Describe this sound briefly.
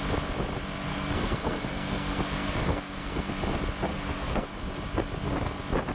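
Mercury outboard motor running steadily with the boat under way at speed, with water rushing along the hull and wind buffeting the microphone.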